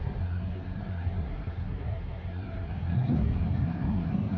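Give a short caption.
Scania refuse truck's diesel engine running while its hydraulic loader crane hoists an underground waste container.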